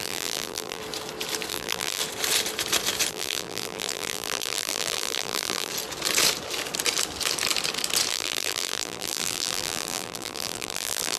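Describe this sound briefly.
Jewelry packaging and pieces being handled and sorted.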